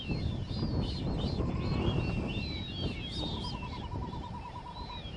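Many short chirping bird calls over a steady low rumble, starting abruptly just after the start, with a rapid buzzy trill joining in about halfway through.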